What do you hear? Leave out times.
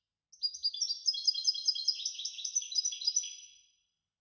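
European goldfinch singing in a cage.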